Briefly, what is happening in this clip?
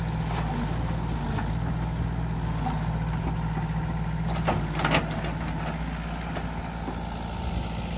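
Sumitomo S160 mini excavator's diesel engine running steadily as it digs a ditch through wet mud.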